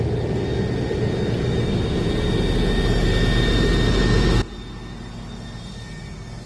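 A single-drum vibratory road roller's engine running under load, a steady heavy rumble with a faint whine on top that grows louder, then drops suddenly to a much quieter steady run about two-thirds of the way through.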